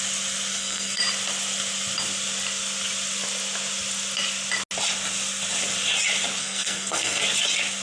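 Chili powder, garlic and ginger sizzling in hot sesame oil in a metal pan, with a light clink about half a second in. From about four and a half seconds in, a spoon stirs and scrapes through the mixture against the pan in repeated strokes over the steady sizzle.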